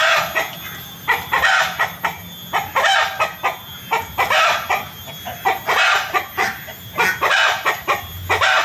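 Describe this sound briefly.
Domestic chicken cackling 'petok-petok' over and over.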